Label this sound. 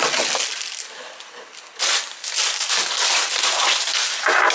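plastic bag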